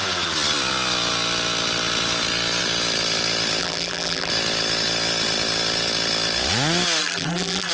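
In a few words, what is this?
chainsaw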